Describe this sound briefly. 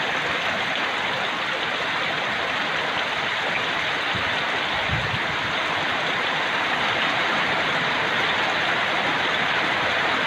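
Heavy rain falling steadily, a dense, even hiss with no let-up.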